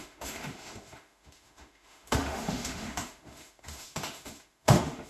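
A large cardboard box being torn open by hand: flaps pulled up with scraping and rustling of cardboard, and one sharp knock about five seconds in.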